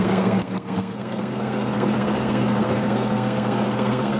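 Metal lathe running with its chuck spinning, a steady machine hum under the hiss and rattle of the tool cutting a steel sleeve. The sound dips briefly under a second in, then carries on steadily.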